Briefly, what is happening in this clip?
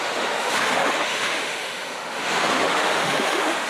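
Gentle sea waves breaking and washing on a beach.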